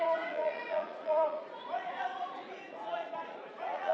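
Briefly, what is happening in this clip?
Spectators in a hall shouting and cheering, many voices overlapping.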